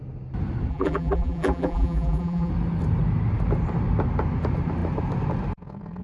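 Sharp clicks and small ticks of a screwdriver working the screws of a car's rear-seat grab handle, over a steady rumbling background. The two clicks a second or so in are the loudest. The background drops off suddenly near the end.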